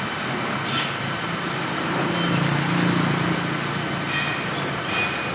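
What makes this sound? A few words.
truck engine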